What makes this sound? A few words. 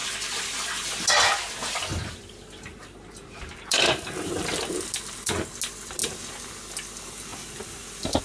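kitchen tap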